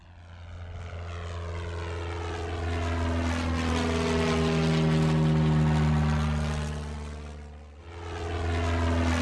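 Propeller-driven airplane engine droning as it flies by: it swells to a peak about halfway through and fades away, then swells again for a second pass near the end.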